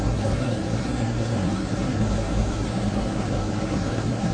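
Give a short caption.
Steady mechanical hum with a low rumble and several steady tones.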